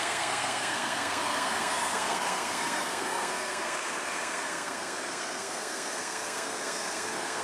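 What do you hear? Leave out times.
Diesel engines of two intercity coaches, one a Mercedes-Benz, pulling up a steep climb. It is a steady rushing engine noise that grows louder as the buses draw near.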